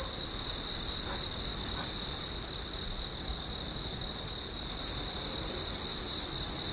Shilin District, Taipei - Roadside
Cicadas, Dogs barking, Traffic noise, The sound of water, Sony PCM D50 + Soundman OKM II